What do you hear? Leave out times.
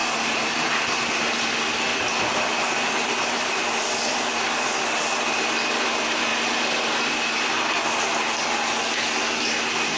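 Hand-held shower head spraying water steadily: a constant rushing hiss with a faint steady hum underneath.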